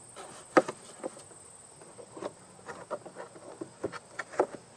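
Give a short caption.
Clicks and knocks of hand tools and parts on a Cub Cadet riding mower's engine compartment as it is put back together after a wiring repair.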